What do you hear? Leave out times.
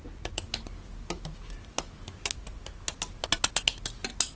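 Plastic model-kit runners being handled, clicking and ticking sharply many times as the parts knock together.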